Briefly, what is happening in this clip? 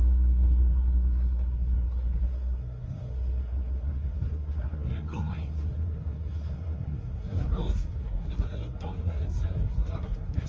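Car engine and road rumble heard from inside the car.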